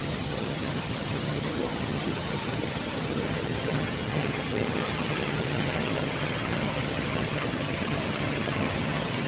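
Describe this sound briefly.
Waterfall.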